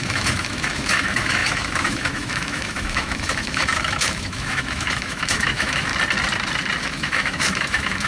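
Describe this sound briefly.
Plastic shopping cart rolling over a hard store floor: a steady rattling rumble from the wheels and basket.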